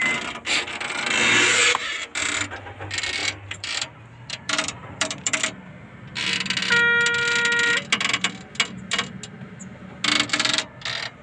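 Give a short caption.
Irregular metallic clicking and clattering around a Caterpillar D6R bulldozer's access panels.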